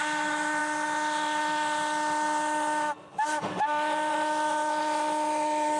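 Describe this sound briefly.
Norfolk and Western 4-8-0 steam locomotive No. 475 blowing its whistle in the long-long-short-long grade-crossing signal.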